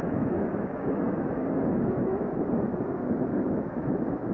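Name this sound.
jet engine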